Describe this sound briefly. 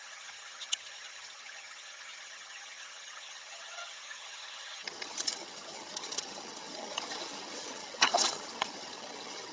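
Steady rush of a creek's flowing water, with scattered small clicks and rustles from hands fitting flat rubber bands to a wooden slingshot.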